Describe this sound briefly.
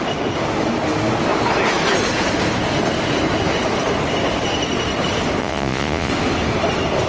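Diesel-hauled cattle train's livestock wagons rolling past close by, steel wheels clattering steadily on the rails.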